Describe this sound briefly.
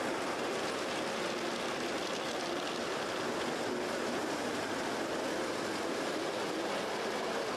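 G-scale model train running along its track.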